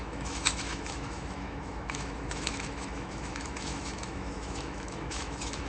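Satin ribbon rustling softly as hands pull and weave it tight, with scattered small clicks and crinkles, the sharpest about two-thirds of a second in.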